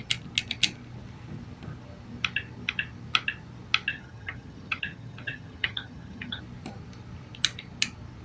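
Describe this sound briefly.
Plastic buttons of a handheld remote clicking, pressed again and again to move the highlight across an on-screen keyboard. There is a fast run of about a dozen clicks, a short pause.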